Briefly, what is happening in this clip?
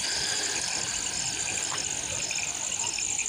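Insects chirping in a field.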